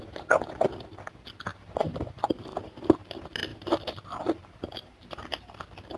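Close-miked chewing and biting on bone-in chicken pieces from a chicken soup, with many small irregular crunches and clicks.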